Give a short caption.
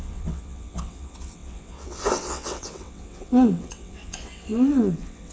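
Metal spoon and fork clinking against a glass bowl while eating noodle soup.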